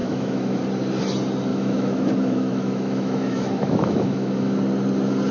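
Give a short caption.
Auto-rickshaw riding along a road, its motor giving a steady, even hum.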